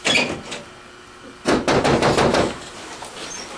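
Knocking on a door: a short cluster of about three raps, then a quicker run of about seven raps about two seconds in.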